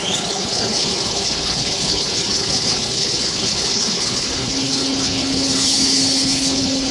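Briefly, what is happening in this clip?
A 5-axis CNC router's spindle running and cutting wood: a steady whine over a hiss of cutting.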